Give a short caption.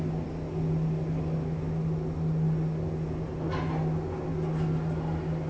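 KONE MonoSpace lift car travelling down one floor.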